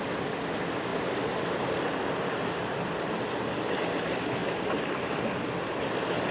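Steady rushing of turbulent river water in the tailwater below a dam.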